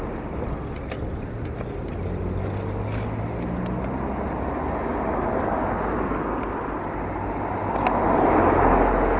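Cars driving past in road traffic, engines and tyres running, with a steady engine hum in the first half and one car passing louder near the end.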